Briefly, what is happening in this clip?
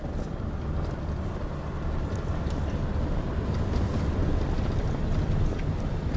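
A bus driving along a gravel track, heard from inside the cabin: the engine and road noise make a steady low rumble.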